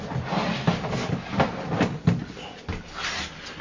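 Irregular knocks, scrapes and rustles of a lid being lifted off a homemade aeroponic container.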